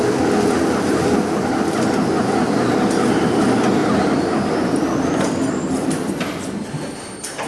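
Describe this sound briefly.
Horizontal orbital stretch wrapper running a tyre wrap cycle.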